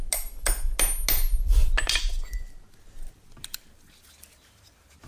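Ball-peen hammer striking a small steel drift held against a suspension bushing's inner metal sleeve to knock the sleeve out: about seven sharp, ringing metal-on-metal blows, roughly three a second, that stop after a couple of seconds, followed by faint clicks of parts being handled.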